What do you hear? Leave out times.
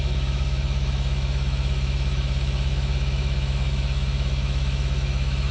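An engine idling steadily, a constant low drone.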